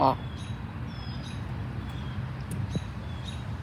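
A bird gives one short call right at the start, the last of three in quick succession. Faint high chirps of small birds follow over a steady low background hum.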